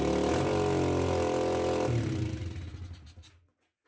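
125 cc dirt bike engine running loud and fast, just fired after being started, then dying away and stopping about three and a half seconds in. The owner calls the noise a scream ("elle gueule un truc de malade"), on a carburettor he is struggling to set, with the choke off.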